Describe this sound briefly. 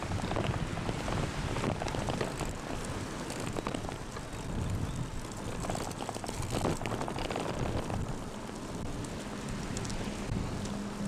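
Steady hiss of rain and of road bike tyres on wet asphalt, picked up by a rain-spattered camera on the riding cyclist. A few sharp taps sound now and then.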